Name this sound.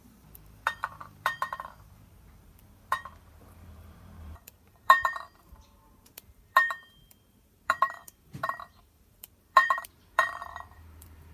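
bird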